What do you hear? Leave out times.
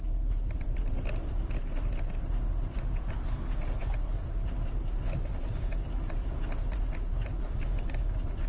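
Steady low rumble of street and riding noise heard from a bicycle moving through city streets, with faint clicks and rattles scattered through.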